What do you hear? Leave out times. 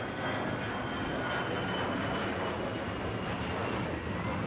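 Twin-engine jet airliner passing overhead: a steady engine roar with a thin whine that slowly falls in pitch as the jet goes by.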